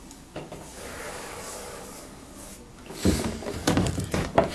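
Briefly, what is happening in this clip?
A run of handling sounds: knocks, clicks and rustles as a plastic pill bottle is opened and pills rattle out into a hand.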